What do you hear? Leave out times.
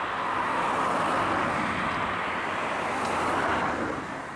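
Road traffic.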